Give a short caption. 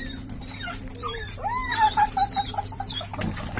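Dog whining excitedly in a string of high cries that rise and fall.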